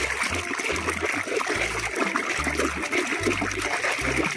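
Soapy water sloshing and splashing in a plastic tub as hands churn through thick foam.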